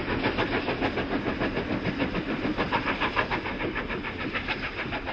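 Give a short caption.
NSW 36 class 4-6-0 steam locomotive 3642 working a passenger train, its exhaust beating in a rapid, even chuff.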